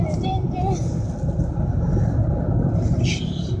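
Car cabin noise while driving: a steady low rumble of engine and road.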